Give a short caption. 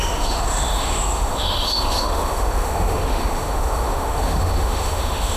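Meadow ambience: a steady background noise with birds chirping and calling in short, scattered bursts throughout.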